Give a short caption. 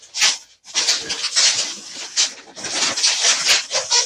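A green 260 latex modelling balloon squeaks and rubs against itself and the red balloons as it is twisted into loops.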